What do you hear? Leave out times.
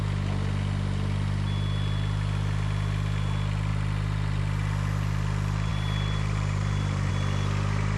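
Engine of a tracked spider lift running steadily.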